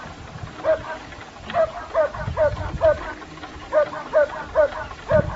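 A dog barking in runs of short, high yaps, about two to three a second, with low rustling underneath.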